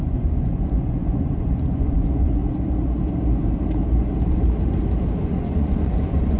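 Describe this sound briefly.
Steady low rumble of a car driving along a road, heard from inside the cabin: engine and tyre noise without any sharp changes.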